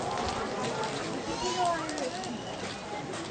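People's voices talking and calling out among the spectators, with no bat or glove sound.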